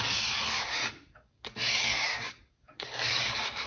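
150-grit sandpaper rubbed over a brass clock dial in three strokes, each about a second long with short pauses between, putting a straight grain on the metal before silvering.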